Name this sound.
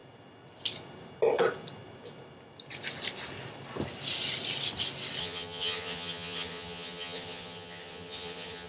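hair rubbing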